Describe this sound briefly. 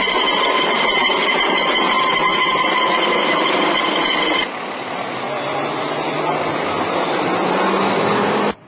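Dauphin-type twin-turbine medevac helicopter lifting off and climbing away, a loud, steady rotor and turbine sound carrying a high whine of several steady tones.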